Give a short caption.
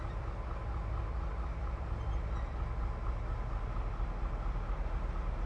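Diesel-electric locomotive engines running with a steady low rumble.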